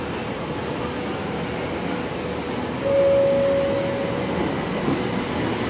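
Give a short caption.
Electric metro train pulling into an underground station platform, its running noise steady as it slows alongside the platform.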